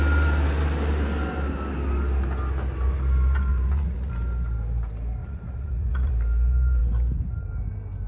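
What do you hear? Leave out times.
Caterpillar 906 compact wheel loader's diesel engine running steadily as it works a Metal Pless snow pusher.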